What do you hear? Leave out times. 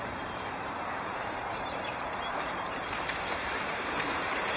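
Steady rushing noise of riding an electric unicycle over pavement: wind across the microphone and the tyre rolling, with a few faint clicks.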